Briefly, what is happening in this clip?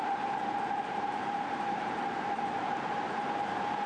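LA Metro light-rail train running at speed, heard from inside the car.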